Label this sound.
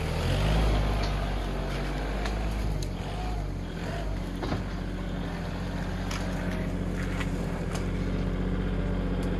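tractor engine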